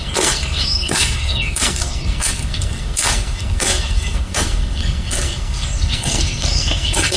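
A long-handled yard tool scraping across bare dirt ground in repeated strokes, about one and a half a second, as the yard is swept.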